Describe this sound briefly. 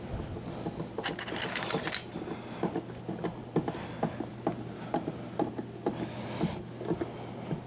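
Small, irregular clicks and taps of hands and a screwdriver working on the plastic housing and parts of a canister vacuum's motor compartment during reassembly.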